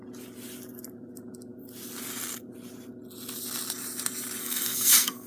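A 12-volt immersion beverage heater, its element hot from running on a car's cigarette-lighter socket, sizzling and crackling in irregular bursts of hiss as water boils off it, with a louder burst about four and a half seconds in.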